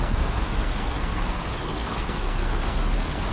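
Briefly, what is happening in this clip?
Heavy downpour falling steadily, a dense even hiss of rain.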